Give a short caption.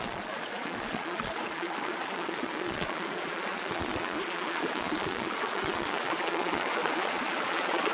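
Small mountain stream flowing and babbling over rocks in a steady rush of water.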